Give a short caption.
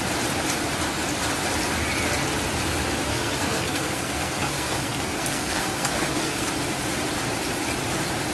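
Rain falling onto a shallow muddy pool: a steady wash of drops with faint scattered ticks of individual drops hitting the water.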